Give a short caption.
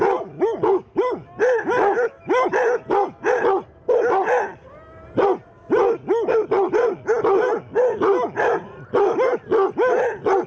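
Several basset hounds alarm-barking at a strange figure.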